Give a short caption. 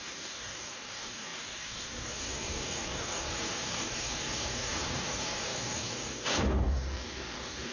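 Tormach CNC mill drilling aluminium, its coolant nozzle hissing steadily over the running spindle.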